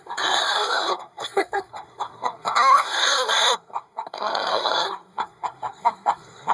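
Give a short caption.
Hen in a nest box calling while laying an egg.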